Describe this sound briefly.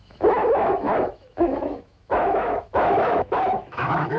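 A German shepherd dog barking and whining in repeated bursts, its cries rising and falling in pitch. The dog is distressed.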